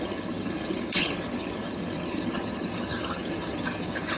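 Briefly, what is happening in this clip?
Metal spoon scooping baked potato flesh out of the skin onto a plate: faint scrapes with a few sharp clicks.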